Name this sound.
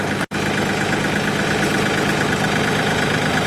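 tractor engine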